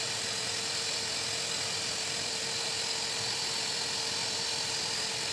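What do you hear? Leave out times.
Hose-type pet blow dryer running steadily as its nozzle is worked over a Saint Bernard's wet coat: a constant rush of air with a steady motor hum.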